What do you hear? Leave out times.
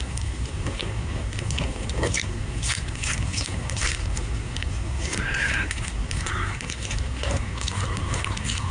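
Quokka chewing and biting off grass up close: faint, irregular crunching and clicking, with a few sharper snaps.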